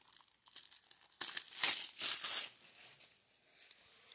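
Plastic shrink wrap being torn and peeled off a DVD case, crinkling in a few bursts about one and a half seconds in.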